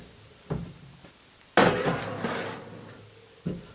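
A metal baking tray being slid onto the rack of a Rawmid steam oven. A few light knocks, then a loud clattering scrape of metal on the oven rails about two seconds in that trails off over a second or so, and another knock near the end.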